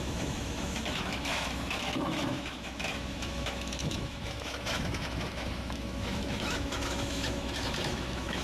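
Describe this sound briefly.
Cat 428F backhoe loader's diesel engine running under load as the backhoe digs, with the bucket scraping and crunching through rocky soil and rubble in irregular knocks.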